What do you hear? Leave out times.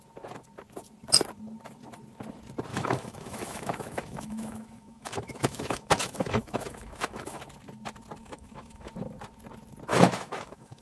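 Scattered rustles, clinks and light knocks as fabric hammocks and liners are unhooked and pulled out of a wire rat cage.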